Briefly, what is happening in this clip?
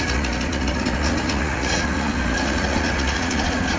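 HO-scale brass model steam locomotive running on its track: the small can motor and gearing give a faint steady whine over a low hum, with light irregular ticking from the wheels on the rails.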